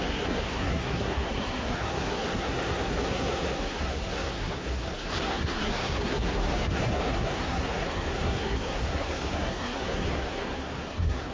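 Small surf waves washing against rocks, with wind buffeting the microphone. A single sharp click about halfway through.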